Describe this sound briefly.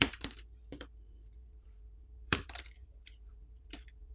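Light, sharp clicks and snaps of a smartphone's flex-cable press connectors being popped off their sockets with a plastic pry tool, in small clusters.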